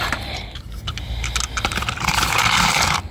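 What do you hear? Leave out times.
Clicks and scraping of a die-cast toy car being pushed into the deck of a plastic toy car-carrier truck, with the toys on board rattling.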